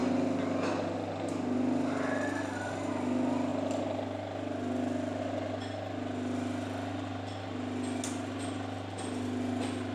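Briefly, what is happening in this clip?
Chikan embroidery sewing machine.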